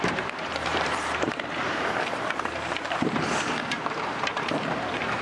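Ice hockey practice on a rink: skates scraping and carving on the ice, with scattered sharp clacks of sticks and pucks, over a low steady hum.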